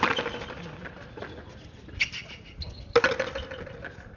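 Paleta rally: the ball cracking off wooden paddles and the court's concrete walls, three sharp hits (the first right at the start, a weaker one about two seconds in, and a loud one about three seconds in), each with a short ring, and fainter knocks between.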